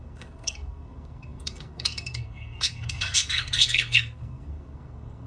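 Budgerigars chirping and chattering: a few scattered chirps, then a quick, dense flurry of chirps about one and a half to three and a half seconds in, dying away near the end.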